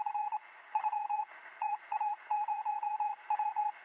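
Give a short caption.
Morse-code-style beeping: one steady tone keyed in rapid short and long pulses over a hiss of radio static.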